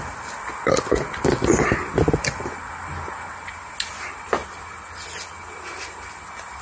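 Insects, crickets by their sound, chirping steadily in a high, fast, even pulse. A quick cluster of knocks and thumps comes about half a second in, and single sharp clicks follow a little later.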